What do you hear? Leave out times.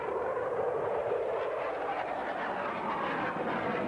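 Jet engines of a low-flying B-1B bomber.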